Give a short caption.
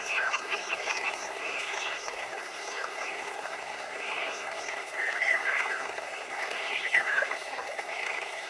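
A chorus of frogs croaking in a steady, fast pulsing rattle.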